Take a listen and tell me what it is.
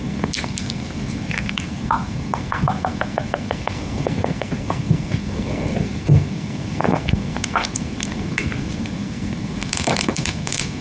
Content warning
breath, inhale, smoke, smoking